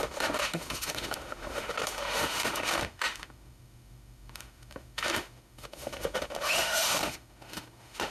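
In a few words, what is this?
scissors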